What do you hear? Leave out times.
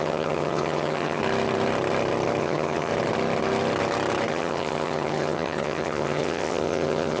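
Custom motorcycle's engine held at steady high revs during a burnout, its rear tyre spinning on the pavement.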